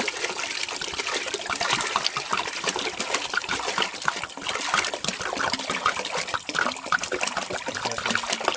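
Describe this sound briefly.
Water pouring in a steady stream from a large plastic water can into an aluminium cooking pot, splashing as the pot fills.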